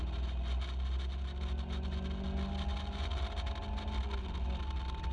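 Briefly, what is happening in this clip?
Caterham Seven race car's engine under hard racing, heard from the open cockpit. The revs climb and drop again and again through gear changes and corners, over a constant heavy low rumble.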